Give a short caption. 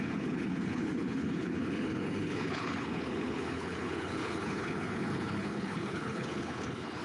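Heavy snow-clearing machinery and trucks running in a steady, loud rumble.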